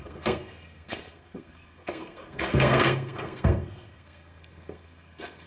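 Screwdriver working screws into the plastic top cover of an oil-filled heater: scattered clicks and knocks of the tool and the plastic casing being handled, a short rattling burst about three seconds in, then one sharp knock, the loudest sound.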